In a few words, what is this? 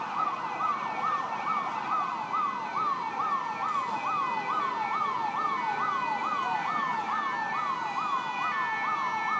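siren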